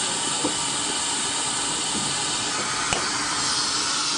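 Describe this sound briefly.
Steady hiss of steam escaping from a small coal-fired 0-4-2 tank steam locomotive while it is raising steam.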